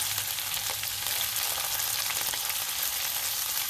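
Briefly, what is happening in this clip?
Meatballs and onions sizzling in hot oil in a non-stick frying pan, with light taps as wooden chopsticks prod and turn them.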